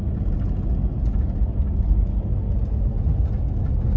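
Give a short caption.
Four-wheel drive on the move: steady engine and road rumble with a few brief knocks.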